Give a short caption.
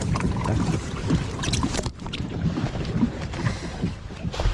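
Kayak on open water: irregular paddle splashes and water slapping and knocking against the hull, with wind buffeting the microphone.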